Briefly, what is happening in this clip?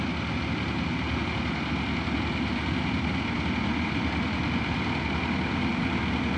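AW6120 rice combine harvester running steadily as it cuts through a standing paddy.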